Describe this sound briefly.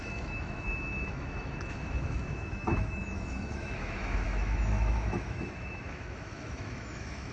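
Double-deck tram running past on street rails, its wheels and running gear rumbling.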